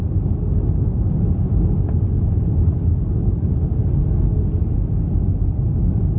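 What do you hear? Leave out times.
Airbus A321 landing rollout heard inside the cabin: a loud, steady rumble of the wheels on the runway and the engines.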